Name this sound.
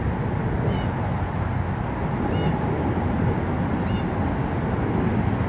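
blue jay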